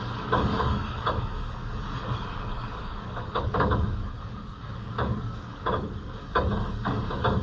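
Rainy city ambience: a steady low rumble of wind and distant traffic, with irregular sharp taps of raindrops striking close to the microphone.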